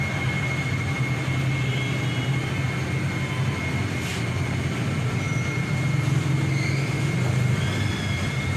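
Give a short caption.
Steady low mechanical drone with a thin, steady high whine over it and a couple of faint clicks.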